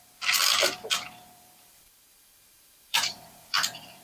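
A spatula scraping cake batter out of a stainless steel mixing bowl, the metal ringing faintly, then two sharp knocks on the bowl about half a second apart near the end.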